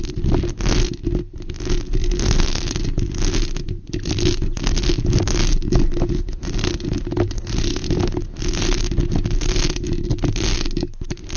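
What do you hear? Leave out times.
Long acrylic nails scratching and tapping on a bare microphone's metal mesh grille, close up: a dense run of scrapes and sharp taps over a deep handling rumble.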